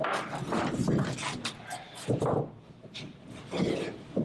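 A thick rope being fed around the edge of an upturned boat hull and hauled back: irregular rubbing and scraping with a few knocks against the hull.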